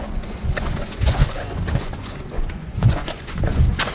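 Uneven footsteps with scuffs and a few knocks and clicks, about five or six dull thumps spread irregularly across the few seconds.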